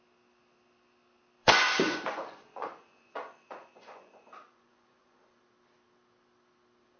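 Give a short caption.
Air cannon firing a small rubber ball out of its 1-inch barrel at a CRT television.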